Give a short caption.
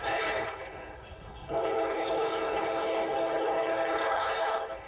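Approaching locomotive's air horn sounding a series of long blasts with short gaps, several tones at once, over a low rumble, getting a little louder as the train nears.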